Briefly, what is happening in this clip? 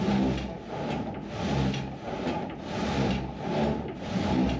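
Wind-driven multi-bladed frame saw of a Dutch wood-sawing windmill cutting a log.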